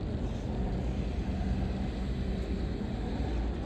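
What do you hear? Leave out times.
Steady low rumble of vehicles and machinery.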